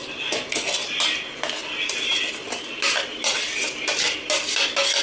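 A spoon repeatedly clinking and scraping against a cooking vessel in irregular knocks while homemade butter separated from churned cream is scooped out.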